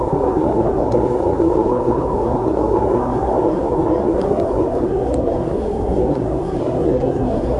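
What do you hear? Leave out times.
Steady low snowstorm wind with a faint held hum in it, and a few faint scattered ticks.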